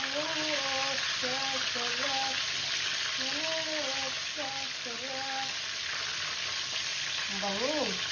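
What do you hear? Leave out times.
Breaded chicken pieces frying in hot oil in a pan: a steady, continuous sizzle, with metal tongs now and then tapping and scraping the pan as the pieces are turned.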